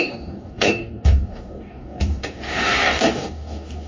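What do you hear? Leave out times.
Cover being fitted by hand onto a Lockwood overhead door closer: a string of sharp clicks and knocks as it is pushed and tapped against the closer body, with rubbing and scraping in between.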